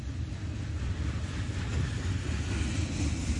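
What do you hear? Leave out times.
Freight train rolling past.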